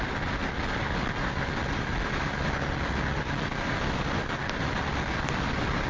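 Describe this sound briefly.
125 cc single-cylinder motorcycle engine held flat out in fifth gear at about 105 km/h top speed: a steady, unchanging drone mixed with wind rushing past the rider.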